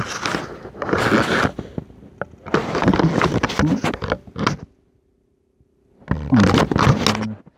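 Handling noise: fingers scraping and rubbing over the recording camera's body close to its microphone as it is picked up and moved, in rough bursts with a break of silence about two-thirds of the way through.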